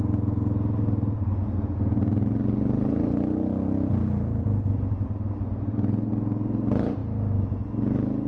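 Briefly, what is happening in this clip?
Tillotson 212cc single-cylinder four-stroke go-kart engine running loud through a 3 ft open straight-pipe header with no muffler, a deep, bass-heavy exhaust note.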